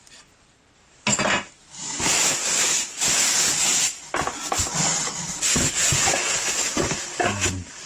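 Packaging and small bench-drill accessories being handled during unboxing: irregular rustling with light knocks and clinks of parts, starting about a second in.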